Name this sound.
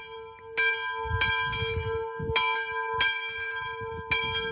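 church bell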